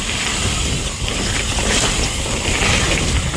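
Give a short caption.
Wind rumbling on the microphone of a camera riding on a Yeti SB150 full-suspension mountain bike as it descends a dirt trail at speed, with tyres on loose dirt and frequent clicks and knocks as the bike rattles over roots and rocks.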